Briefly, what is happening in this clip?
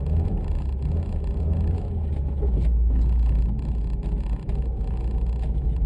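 Subaru Impreza RS's flat-four boxer engine running hard under load, heard from inside the cabin, the revs rising and falling as the car is driven on snow.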